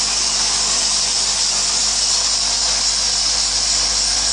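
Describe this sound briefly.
Automatic syringe assembly machine running, a steady high-pitched hiss with a faint hum beneath it.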